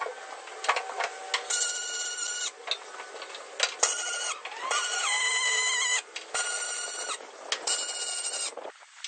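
MIG welder laying a series of short welds on aluminium: about five bursts of steady buzzing arc, each roughly a second long, with a longer two-second run in the middle.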